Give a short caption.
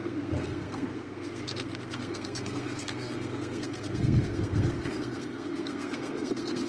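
Pencil scratching on lined notebook paper in quick short strokes, over a steady low hum.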